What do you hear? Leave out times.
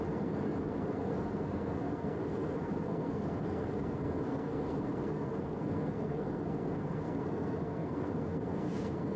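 Airbus A320 cabin noise heard from a window seat over the wing in flight: a steady jet engine and airflow drone with a faint hum of a few steady tones, unchanging throughout.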